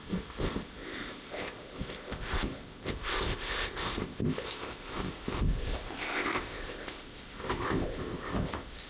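Cloth rag wiping cleaner off the painted sheet metal of a 1961 VW Beetle's engine compartment: irregular rubbing strokes with a few light knocks.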